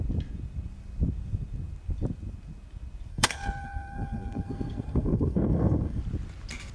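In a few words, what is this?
air rifle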